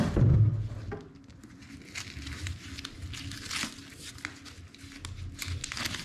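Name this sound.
packaging wrap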